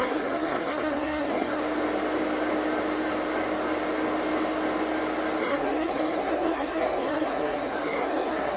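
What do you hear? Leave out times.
Steady mechanical hum and whir inside the cab of an EMD SD60M diesel-electric locomotive sitting idle, a low steady tone under an even hiss.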